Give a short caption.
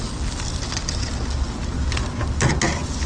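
Chicken leg quarters sizzling on a charcoal grill over direct heat, with frequent sharp clicks and pops.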